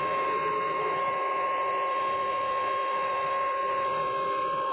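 Small metal lathe running at steady speed with a constant high whine while its tool cuts decorative grooves into a spinning brass rod.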